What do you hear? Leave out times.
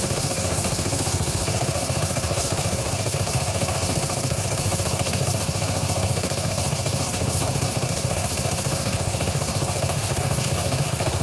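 Single-cylinder S195-type diesel engine of a ride-on power tiller converted to a mower, running steadily with an even, rapid firing beat as it drives the cutter through tall grass.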